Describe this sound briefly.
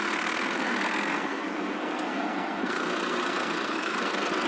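Steady engine running sound, like a tractor engine idling, even in level throughout.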